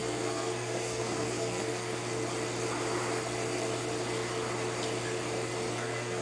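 Steady hum with a constant hiss from saltwater aquarium equipment, its pumps and filtration running.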